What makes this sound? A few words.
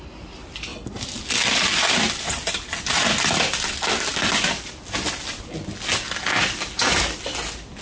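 plastic wrap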